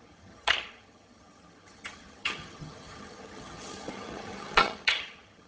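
Sharp clicks of snooker balls during a break as the black is potted: one click under a second in, two more about two seconds in, and a close pair near the end, over a quiet hall hush.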